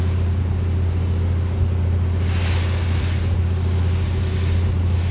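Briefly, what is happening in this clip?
Steady low drone of a large Amazon passenger riverboat's engine running under way, with water rushing along the hull and wind buffeting the microphone in several gusts.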